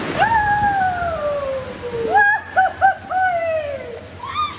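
A boy calling out on a raft ride: a long 'whooo' that falls steadily in pitch, then a quick run of short hoots and another long falling call, with more short calls near the end, over a faint rush of water.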